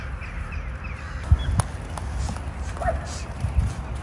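Wild birds calling, with one short call about three seconds in, over a steady low rumble. Two sharp knocks sound close together midway.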